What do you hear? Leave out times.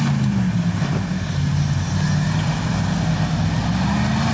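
Pickup truck's engine running as it drives on loose sand.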